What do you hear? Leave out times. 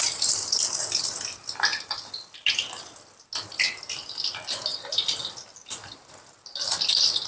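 An egg frying in hot oil in a wok, sizzling and crackling in uneven bursts, with a few short clicks as metal tongs work the egg.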